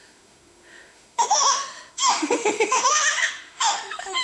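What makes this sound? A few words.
baby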